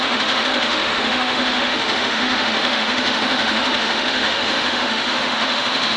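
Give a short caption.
Milling machine cutting a pocket in a metal block with a 30 mm end mill: the spindle's steady tones under a dense, continuous cutting noise.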